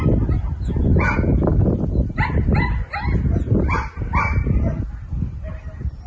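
A dog barking repeatedly in short, irregularly spaced barks, with a lull around five and a half seconds in and one more bark near the end, over a steady low rumble.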